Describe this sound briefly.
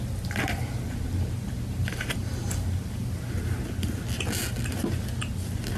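A metal fork tapping and scraping as it breaks open a baked potato on a plate: scattered soft clicks and scrapes.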